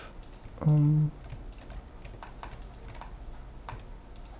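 Computer keyboard and mouse clicks: scattered light taps as hotkeys are pressed and the mouse is clicked. About half a second in comes a short hummed 'mm' from a man's voice.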